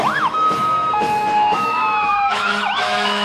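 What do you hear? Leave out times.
Several fire-apparatus sirens sound at once.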